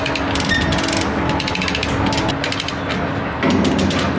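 Lever chain hoist ratcheting in short runs of rapid clicks as its handle is worked to haul steel pipe into place, with a louder clatter about three and a half seconds in.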